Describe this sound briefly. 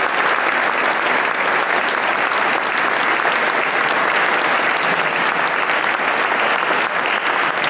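Audience applauding.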